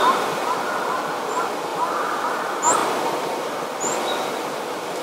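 Small wild birds calling in short, high notes over a steady background hum, with softer repeated chirps underneath. A quick run of faint clicks comes near the end.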